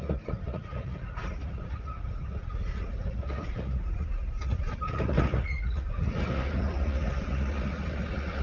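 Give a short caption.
Truck engine running under way, heard from inside the cab, with steady road noise; the engine note rises and falls, and two sharp knocks come from bumps in the road.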